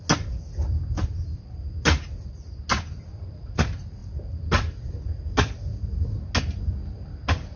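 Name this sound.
clicking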